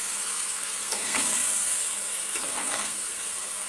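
Flat metal spatula stirring and scraping grated carrots and sugar around a metal kadhai, with a few sharper scrapes against the pan, the loudest about one and a half seconds in. A steady high hiss from the cooking pan runs underneath.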